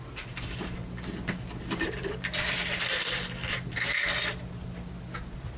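Pills rattling in a plastic prescription bottle as it is handled, with small clicks and taps. There are two louder rattles, one about two to three seconds in and a shorter one about four seconds in.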